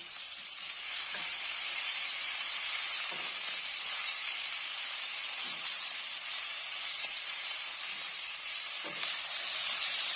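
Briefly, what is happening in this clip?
Dried salt fish and onions sizzling in oil in a stainless steel wok, with occasional clicks and scrapes of a wooden spatula against the pan.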